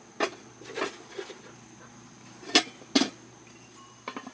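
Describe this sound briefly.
Irregular sharp knocks and clatters of objects being handled, over a dozen strikes.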